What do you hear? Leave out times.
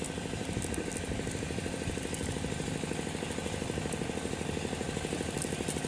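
An engine running steadily at a fast, even chug.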